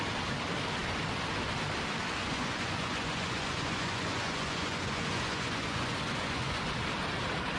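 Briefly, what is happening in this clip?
Waterfall.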